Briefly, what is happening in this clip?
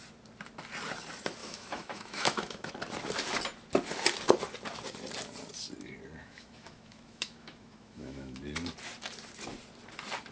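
Packing tape being torn and a cardboard box's flaps pulled open.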